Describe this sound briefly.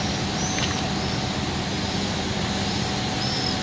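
Steady low hum of a river cruise ship's machinery with a thin steady tone, heard from on board.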